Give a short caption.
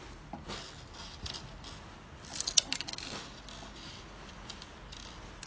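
Small steel screws clicking and clinking as they are picked up off a table and dropped into an auto-feed screwdriver attachment, in several short bursts of sharp clicks.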